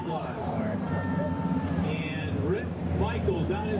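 Front-wheel-drive skid plate race cars running on the oval, engines droning, their locked rear ends dragging steel skid plates along the asphalt. Voices talk over it.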